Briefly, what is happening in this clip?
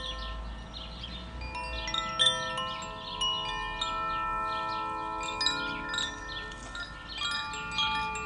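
Koshi chimes ringing continuously, their small strikers tinkling against the tuned rods so that many clear bell-like tones overlap and sustain.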